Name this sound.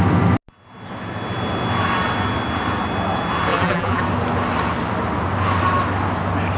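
room tone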